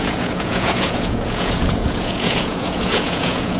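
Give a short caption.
Plastic shipping bag rustling and crinkling in irregular bursts as it is handled and pulled off a potted bush, over a steady rumble of wind on the microphone.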